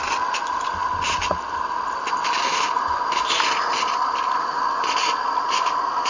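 Small propane-fired live-steam model locomotive working on its demonstration track: irregular short puffs and scrapes over a steady high tone.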